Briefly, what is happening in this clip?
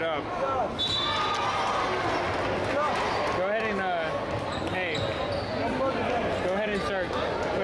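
Sounds of a basketball game in a gym: many voices of spectators and players shouting and talking over one another, with a basketball bouncing on the hardwood court.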